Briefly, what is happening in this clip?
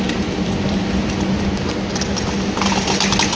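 Rifle drill by the Kremlin Presidential Regiment honour guard.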